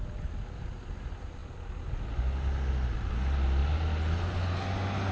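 Wind rumbling on the microphone of a bicycle-mounted camera while riding, with road and traffic noise that grows louder over the second half.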